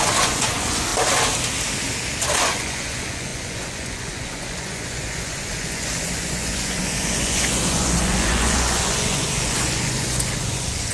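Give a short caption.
Muddy rainwater rushing out of a culvert along a gravel ditch.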